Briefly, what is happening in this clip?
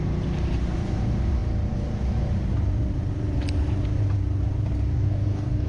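Polaris RZR side-by-side engine running steadily while driving, a constant drone over a deep rumble, with a few sharp clicks along the way.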